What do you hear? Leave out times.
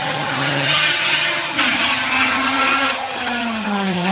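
Race car engine running hard at high revs as it passes, its pitch dropping and climbing again with gear changes.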